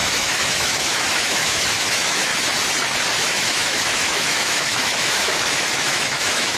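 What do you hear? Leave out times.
Heavy rain pouring down steadily: a dense, even hiss that keeps the same strength throughout.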